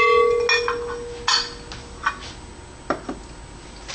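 A metal measuring cup knocks against the rim of a glass mixing bowl, and the glass rings on in one clear tone that dies away over about two seconds. A few lighter clinks and taps follow.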